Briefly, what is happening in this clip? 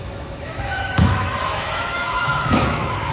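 Basketballs bouncing on a hardwood gym floor: about half a dozen sharp thuds at uneven intervals, echoing in the large hall.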